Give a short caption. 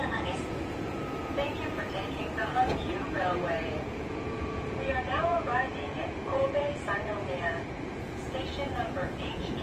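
Hankyu 7000 series electric train running, heard from inside the car.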